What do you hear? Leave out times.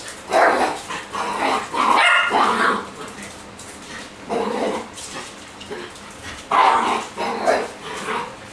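A dog barking in short bouts.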